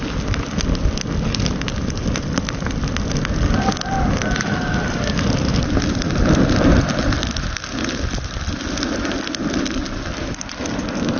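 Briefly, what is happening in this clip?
Wood campfire of branches crackling and popping over a low rush of flames.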